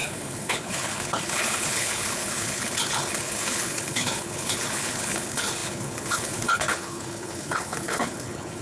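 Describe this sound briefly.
Spinach (pocai) stir-frying in a hot pan, sizzling steadily while a utensil scrapes and clicks against the pan as it is tossed.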